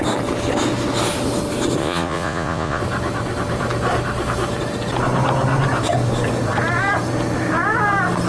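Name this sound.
puppy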